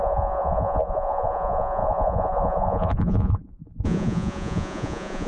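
Muffled rushing of stream water heard through a submerged action camera, dull and low. About three and a half seconds in it cuts to open-air river water running over riffles, brighter and fuller, with wind on the microphone.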